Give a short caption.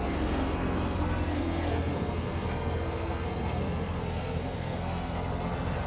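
Thresher driven by a Massey Ferguson 385 tractor running under load as straw is fed in: a steady, loud mechanical din of the tractor's diesel engine and the thresher's drum and fan, with some wavering tones over a low rumble.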